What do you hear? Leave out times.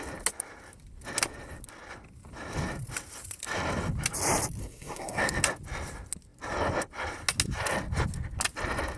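Mountain bike riding a dirt singletrack covered in dry fallen leaves: the tyres crunch and scrape through the leaves in uneven swells, and the rider breathes hard.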